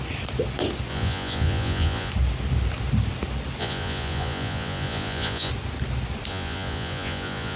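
Small scissors snipping pieces off a solid glue stick: scattered sharp clicks and snips, the loudest about half a second in and again about five and a half seconds in.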